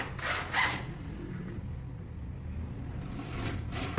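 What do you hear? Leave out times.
Carpentry handling noise at a kitchen cabinet: a few short scrapes and knocks as a frame is worked on and fitted into the cabinet opening.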